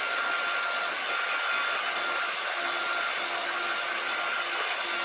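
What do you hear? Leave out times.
Bernardo BF 30 G milling machine running, its spindle driving a twist drill down through a block of aluminium: a steady machine hum with a constant high whine.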